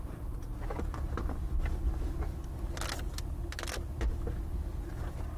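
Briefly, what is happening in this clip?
Scattered knocks, clicks and rustles of items being handled and moved around inside a car, over a steady low rumble.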